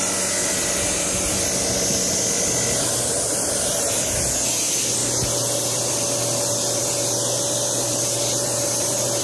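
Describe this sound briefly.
Panasonic MC-UG729 Quiet Force upright vacuum cleaner running on carpet, motor and brush roll going steadily and sounding a little rough.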